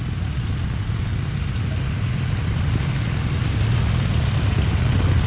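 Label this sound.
tractor engine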